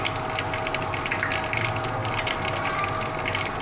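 Ghee sliding off a plate into a hot cooking pot, with a faint steady hiss and scattered light crackles.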